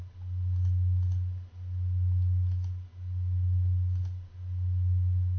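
A loud, low steady hum that dips and swells again about every second and a half, with a few faint mouse clicks over it.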